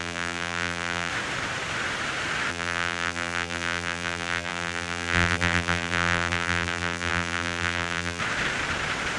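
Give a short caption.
Steady rush of wind noise from a car driving at speed along an open road.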